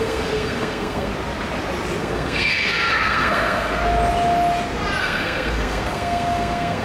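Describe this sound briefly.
A train approaching along the station tracks over a steady background rumble.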